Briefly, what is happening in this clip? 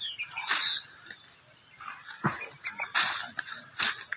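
A steady high insect chorus, cricket-like.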